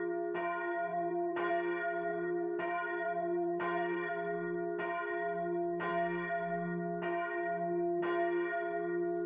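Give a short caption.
A large church bell, the great bell tuned to f', swinging and ringing alone.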